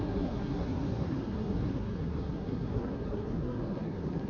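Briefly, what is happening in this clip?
Ocean surf breaking and washing up a sandy beach, swelling and easing in several waves, with wind buffeting the microphone.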